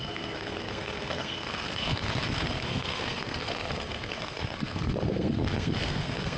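Heavy rain falling, a steady hiss of drops striking an umbrella held close to the microphone and the flooded ground. It grows louder and heavier in the low end about two-thirds of the way through.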